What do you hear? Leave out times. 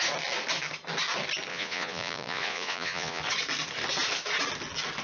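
Inflated latex 260 modelling balloons squeaking and creaking against each other and against the hands as they are twisted and fastened together: a dense, crackly run of rubbing squeaks with a couple of short breaks.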